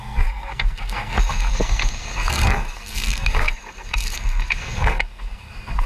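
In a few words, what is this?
boat hull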